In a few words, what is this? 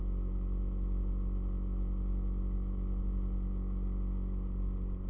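motorcycle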